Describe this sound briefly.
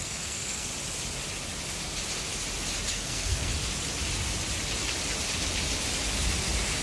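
Heavy rain pouring down in a steady hiss.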